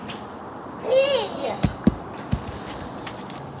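A single short spoken 'yeah', then several short sharp knocks over quiet outdoor background.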